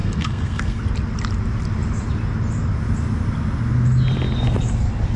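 Largemouth bass being released into shallow creek water, with a few light splashes and drips in the first second and a half, over a steady low rumble of wind on the microphone.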